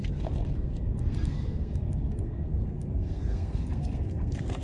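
Wind buffeting the microphone as a steady low rumble, with small splashes and scattered ticks as a hooked fish thrashes at the water's surface on an ultralight spinning rod.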